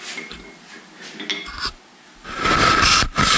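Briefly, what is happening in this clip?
Metal clinks, knocks and scraping as a steel lift cable with a threaded end is handled against a steel lift post.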